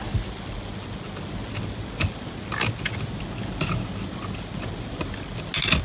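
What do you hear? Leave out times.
Sparse faint clicks and taps from handling a Sony WM-EX900 cassette Walkman's opened metal chassis while a small switch is desoldered from its circuit board.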